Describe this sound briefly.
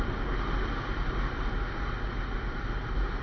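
Motorcycle cruising steadily: a low engine drone under constant wind rush buffeting the microphone.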